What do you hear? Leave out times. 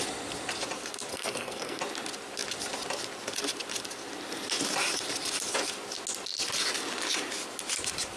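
Paper crinkling and rustling as fingers fold, roll and press creases into a folded paper model, in short irregular crackles with small pauses between them.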